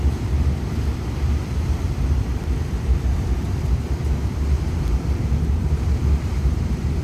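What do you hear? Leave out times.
Steady low rumble of the Jumbo Mark II-class ferry M/V Puyallup under way, its diesel-electric propulsion driving the propellers as the vessel leaves the dock, heard from the open stern deck above the churning wake.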